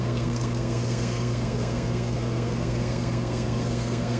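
Steady low hum of a running household appliance, with a couple of faint light clicks.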